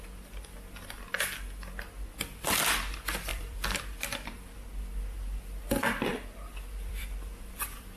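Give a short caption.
Rigid clear plastic clamshell packaging being handled and pried open: scattered clicks, crackles and crinkling.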